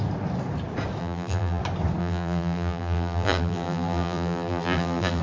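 A metal ladle and utensils clink against an aluminium cooking pot and bowls as soup is served. There are a few sharp separate clicks, the loudest about halfway through and a quick cluster near the end, over a steady low background hum.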